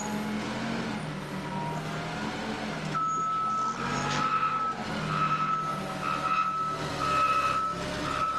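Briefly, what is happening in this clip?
Clark forklift's engine running as it manoeuvres.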